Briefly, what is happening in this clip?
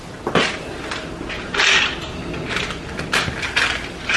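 Short knocks and clicks of bottles and dishes being handled on a glass-top breakfast table.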